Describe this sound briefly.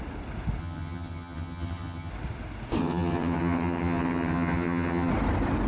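Street ambience with road traffic.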